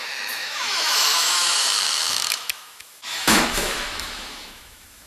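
Old wooden door creaking open on its hinges in one long, wavering creak, then a heavy thud about three and a half seconds in that dies away slowly.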